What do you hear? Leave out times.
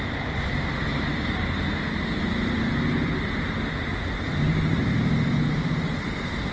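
Steady road traffic passing on a busy road, with vehicle engine hum swelling louder a couple of times, mixed with wind buffeting the microphone.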